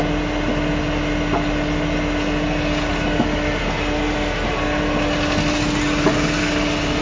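Kato NK-3600 truck crane's diesel engine running steadily, a constant drone with one even tone and no change in pitch, with a few light clicks over it.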